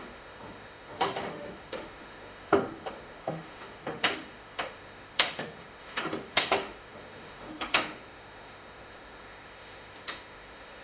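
Irregular knocks and clicks of hands handling the plastic feed table and cover of a roll laminator while a stiff card is set in place, about ten sharp knocks in all.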